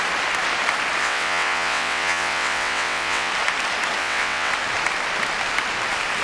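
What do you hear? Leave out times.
Audience applause in a concert hall.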